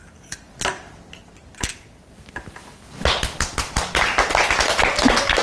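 Light clicks as small items are set on the pans of a metal balance scale, followed about midway by a rapid, irregular run of clicking lasting around three seconds.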